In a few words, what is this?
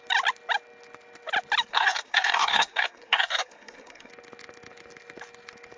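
hose fitting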